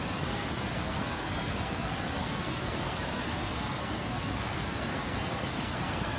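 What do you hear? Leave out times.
River rapids rushing.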